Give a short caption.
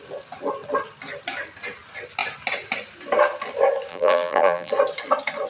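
A utensil scraping and clinking again and again against a white pot as it is tipped and emptied into an aluminium wok, with short ringing knocks of kitchenware.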